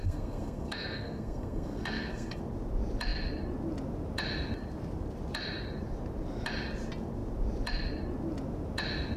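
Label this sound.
metronome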